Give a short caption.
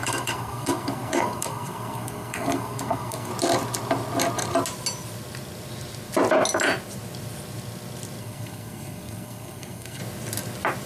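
Hand tools and screws clinking and tapping against the steel spokes and hub of a spoked wheel as screws are worked by hand: a scatter of sharp metallic clicks.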